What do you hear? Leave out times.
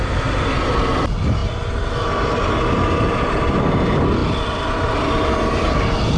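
Sur-Ron X electric dirt bike ridden at road speed: wind buffeting the microphone, with the electric motor's steady whine on top, its pitch shifting slightly a few times.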